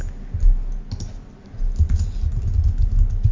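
Typing on a computer keyboard: a run of quick, irregular keystrokes entering a password, with a brief lull about halfway through.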